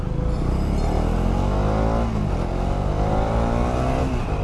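Bajaj Dominar 400's single-cylinder engine accelerating hard through the gears. Its pitch climbs steadily, drops at an upshift about two seconds in and again near the end, then starts climbing again.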